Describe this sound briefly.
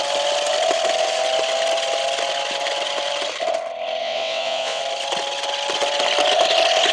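Small electric drive motors of a 1:16-scale RC stunt car whirring as it drives.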